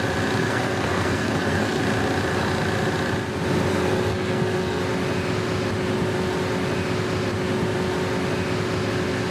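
Hydraulic press running steadily as it crushes an aluminium scuba cylinder in a crush test: an even mechanical hum with a constant whine, and a higher tone that drops out about three and a half seconds in.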